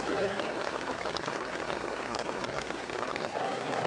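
Steady rain falling on umbrellas, a continuous hiss full of small drop ticks, with faint voices of people talking.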